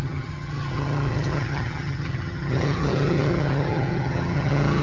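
Motorcycle engine running as the bike rides along, swelling in loudness over the first couple of seconds, its pitch rising and falling as it revs.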